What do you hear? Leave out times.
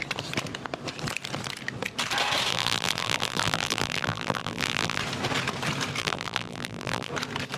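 Abalone shells clicking and clattering against each other and a metal basin as they are handled, with many sharp knocks.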